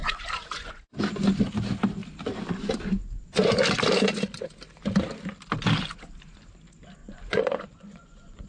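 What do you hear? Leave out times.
Water sloshing and pouring in several irregular bursts as a metal cooking pot is dipped and filled with seawater.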